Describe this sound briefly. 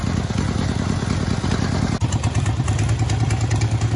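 1979 Harley-Davidson Ironhead Sportster's V-twin idling through straight-through cocktail-shaker mufflers.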